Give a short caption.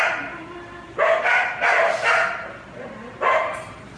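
Dog barking: short barks in three quick bursts, a few barks each.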